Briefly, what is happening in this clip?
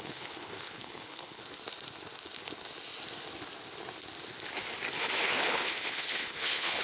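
Small open wood fire crackling and hissing, with sucuk sausage cooking directly on the embers. Dense fine crackles run throughout.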